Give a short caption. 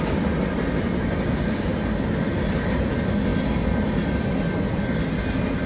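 Union Pacific manifest freight train's tank cars rolling steadily through a grade crossing, their steel wheels clacking over the rails without a break.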